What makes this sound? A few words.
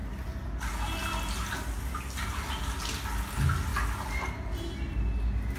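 tap water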